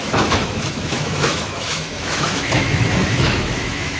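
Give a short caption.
Refrigerator recycling line running: steady rattling and clanking of a steel chain-plate conveyor and crushing machinery, with heavy knocks now and then.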